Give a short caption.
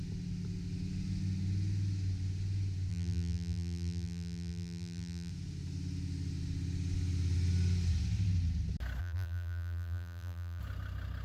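Off-road 4x4 engines running at low speed, the engine note rising and falling with the throttle.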